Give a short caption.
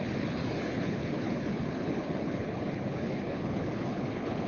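Ocean surf breaking and washing up a sandy beach: a steady rush that swells and eases as each wave comes in.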